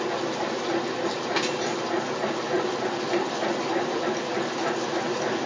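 Old floor drill press running with an oiled boring bar cutting through 3/4-inch steel under hand feed. A steady mechanical drone with a low hum and scattered ticks.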